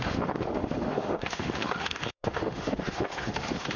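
Running footsteps on pavement with the rumble and knocking of a handheld camera jostled by a running person, loud and uneven; the sound cuts out for an instant just past halfway.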